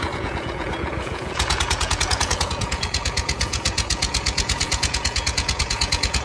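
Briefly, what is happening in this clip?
Stationary single-cylinder diesel engine with a heavy flywheel, pull-started to drive a tubewell pump. It catches straight away and runs with a loud, rapid, even exhaust beat.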